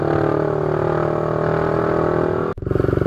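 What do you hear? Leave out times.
Sport motorcycle engine running at low speed while riding slowly.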